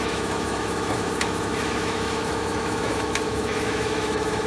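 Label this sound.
adhesive machine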